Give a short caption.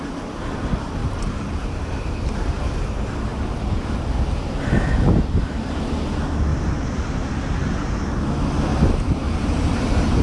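Wind buffeting the microphone of a camera riding on a moving bicycle, a steady low rumble, with street traffic noise beneath.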